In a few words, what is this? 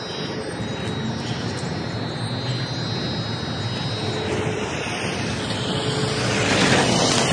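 traffic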